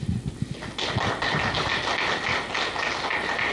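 Scattered applause from a small audience, starting about half a second in as many irregular claps. Before it come a few low thumps from a handheld microphone being handled.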